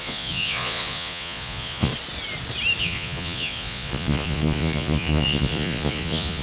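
Open-country ambience: a steady high insect drone with many short chirps scattered through it. A single sharp click comes about two seconds in, and low rustling thuds follow in the second half.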